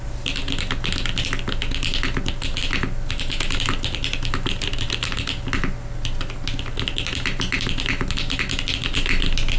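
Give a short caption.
Continuous typing on a custom mechanical keyboard with lubed 55g vintage Cherry MX Black linear switches, a carbon-fibre half plate and GMK ABS keycaps.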